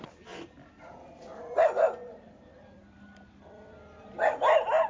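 A dog barking: two barks about two seconds in, then a quicker run of three or four barks near the end. Just as it starts, a small boat motor's pulsing cuts out.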